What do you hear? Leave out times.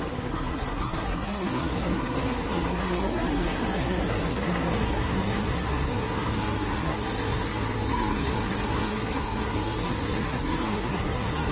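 Sodi GT5R rental kart's 270 cc, 9 hp engine running hard under the seat, its pitch slowly rising and falling as the kart speeds up and slows through corners, over a steady rush of noise.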